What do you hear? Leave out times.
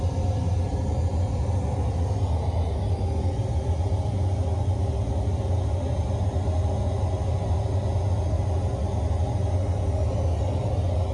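Large subwoofer cabinets of a Javanese street sound system playing a steady, loud, deep rumble with no beat while the system is tuned. The sound sits almost entirely in the bass and low mids.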